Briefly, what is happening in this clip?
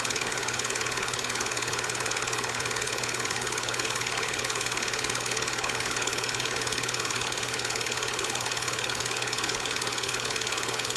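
8mm film projector running at a steady speed: an even mechanical whir over a constant hum that does not change at all.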